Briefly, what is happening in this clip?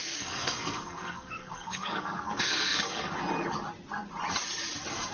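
Automatic pneumatic wire terminal crimping and tinning machine cycling.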